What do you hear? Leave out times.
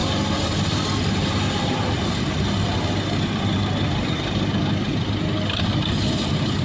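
Diesel engines running steadily, from a farm tractor pulling a trailer and a wheeled excavator.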